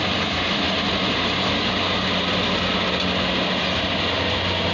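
Kubota DC-70 combine harvester running while it cuts and threshes rice. Its four-cylinder diesel engine gives a steady low hum under a loud, even noise from the machinery.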